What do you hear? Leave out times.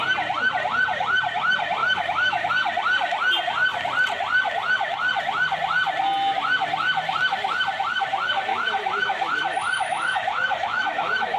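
A siren sounding without a break in a fast, evenly repeating warble.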